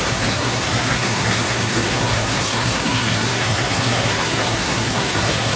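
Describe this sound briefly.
Water falling into a koi pond, making a loud, steady splashing rush.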